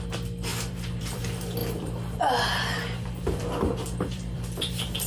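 Steady low electrical hum in a small room. About two seconds in comes one short voice-like sound that falls in pitch, and a light knock about three and a half seconds in.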